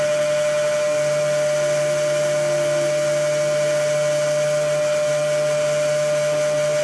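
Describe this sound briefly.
Bench grinder running steadily with a wire wheel, brushing leftover forge scale off a forged steel railroad-spike steak turner to buff it: a constant motor hum under a steady hissing scrub of the wire bristles.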